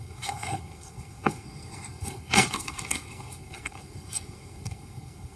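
Plastic DVD cases being handled, giving a faint rustle and a few scattered clicks and knocks, the loudest about two and a half seconds in.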